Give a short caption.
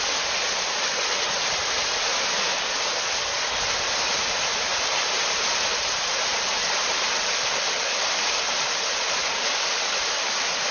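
Forest stream of melted mountain snow, water running and rippling over its bed in a steady, even rush.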